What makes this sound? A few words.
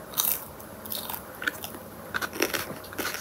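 chewing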